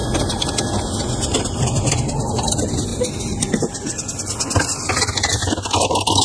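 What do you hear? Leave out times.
Irregular small metallic clicks and clinks of screws, a screwdriver and a sheet-metal cover being handled as a UPS is opened up.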